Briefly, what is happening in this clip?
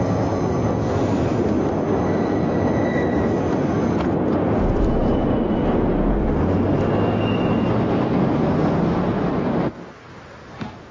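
A loud, steady rumble with thin high squealing tones over it.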